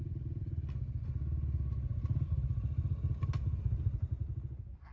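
Small Honda kids' dirt bike's four-stroke single-cylinder engine running as it is ridden up at low speed: a fast, low putter that grows louder in the middle and falls away near the end as the bike stops.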